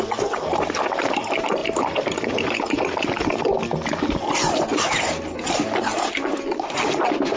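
ASMR eating sounds of ice-cream bars being bitten and chewed: a dense, continuous run of close-up crunching, smacking and mouth noises.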